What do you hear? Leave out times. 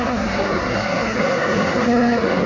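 Freight train of covered hopper wagons rolling away along the track.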